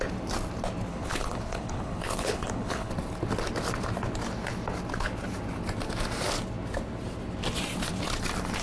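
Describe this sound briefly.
A cardboard mailing box being slit open with a utility knife and its flap torn open by hand: a string of irregular scrapes, rips and crinkles.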